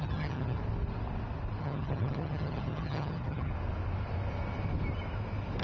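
Wind buffeting the microphone, a steady low rumble throughout, with a few faint short bird calls over it.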